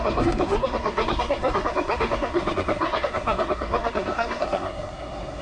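Steam-hauled train on the move, most likely the 1938 Hudswell Clarke 0-6-0 saddle-tank locomotive 'Wissington', with rapid even beats at about six a second. The beats fade out about five seconds in, leaving a steady rumble.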